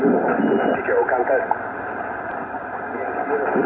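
Shortwave transceiver receiving a weak single-sideband voice transmission on the 40-metre band: narrow, hissy voice audio through static, sinking to mostly noise for a second or so past the middle before the voice comes back.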